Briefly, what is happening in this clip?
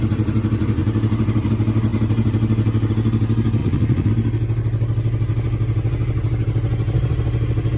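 Yamaha sport bike's engine idling steadily in neutral.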